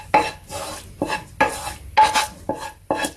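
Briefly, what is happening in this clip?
Wooden spoon knocking and scraping cooked vegetables out of a frying pan into a glass bowl: a quick run of clinks and taps, some leaving the bowl ringing briefly.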